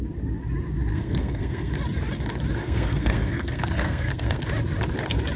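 Wind rumbling on the microphone, with light scattered clicks and rustles starting about a second in.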